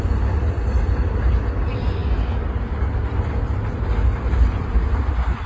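Steady low rumble of a moving vehicle, heard from on board as it rolls along, with no distinct knocks or horn.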